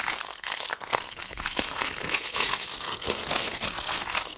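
Small plastic parts bag crinkling and rustling continuously as it is handled.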